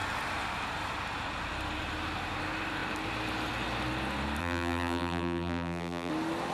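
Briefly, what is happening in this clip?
BMW 330i (G20) turbocharged four-cylinder engine accelerating through the gears, its pitch climbing and dropping back at each upshift, in several short clips cut together.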